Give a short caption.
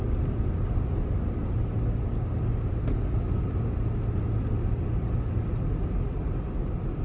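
Car driving along a road, heard from inside the cabin.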